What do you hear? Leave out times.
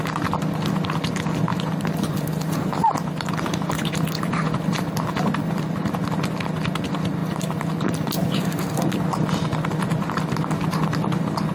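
Close-miked chewing of a wafer-shelled ice cream: soft wet mouth clicks and crunches scattered through, with a couple of sharper clicks. A steady low hum sits underneath.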